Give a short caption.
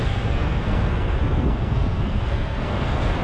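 Whitewater of a class III+ rapid rushing and splashing steadily around a kayak, close to the boat-mounted camera's microphone, with wind buffeting the microphone.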